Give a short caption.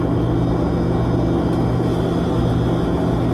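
A steady low hum of background noise, unchanging throughout.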